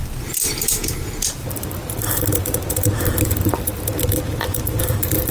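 Cast-metal pieces of a Huzzle Cast Padlock puzzle clicking and sliding against each other as they are twisted in the fingers: a few sharp clicks in the first second and a half, then faint quick ticking.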